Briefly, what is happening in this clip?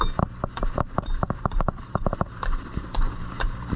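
Rapid, irregular knocks and slaps of a hooked fish thrashing against the boat's hull at the waterline, over the steady hum of the boat's engine.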